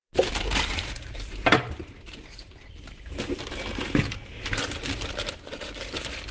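Plastic wrapping crinkling and rustling as plastic-wrapped hotbox containers are handled and lifted out of a cardboard box, with sharp knocks about two and four seconds in. It starts abruptly just after the start.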